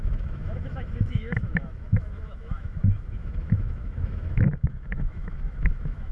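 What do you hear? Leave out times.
Water slapping and splashing against a sailing catamaran's hull as it moves through choppy sea, with wind rumbling on the microphone. Irregular sharp knocks and splashes come throughout.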